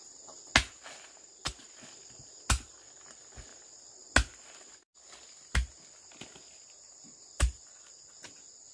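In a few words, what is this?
hammering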